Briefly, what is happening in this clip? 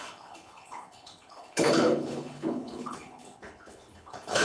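Water running and splashing as aluminium milk jugs and churns are washed and scrubbed by hand.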